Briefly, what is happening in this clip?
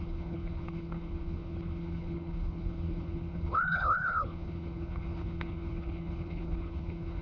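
Motorboat engine running steadily at speed while towing a water skier, a constant drone with the rush of the wake.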